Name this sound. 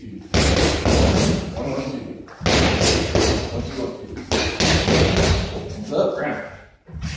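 focus mitts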